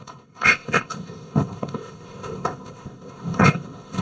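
Irregular knocks, clicks and rattles of a truck's air cleaner housing being unfastened and lifted off the carburetor. A sharp knock comes just under a second in, and a louder cluster of clatter comes near the end.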